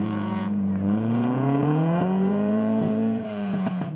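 Rally car's engine pulling hard as the car drives off along the gravel stage. The revs climb over the first couple of seconds, then hold, with a brief dip about three and a half seconds in.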